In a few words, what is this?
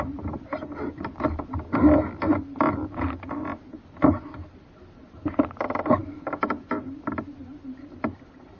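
boat paddle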